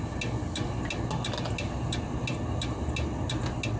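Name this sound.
turn signal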